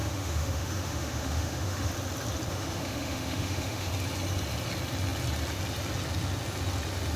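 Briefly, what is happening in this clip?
Steaming pan of diced turnip sabzi cooking on a gas stove: a steady low hum under a faint, even sizzling hiss.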